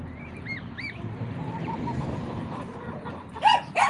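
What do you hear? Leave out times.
Domestic goslings peeping: a few soft arched peeps.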